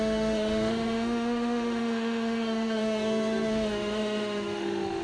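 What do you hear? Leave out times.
FPV racing quadcopter's brushless motors and propellers whining, heard on board. The pitch keeps rising and falling with the throttle.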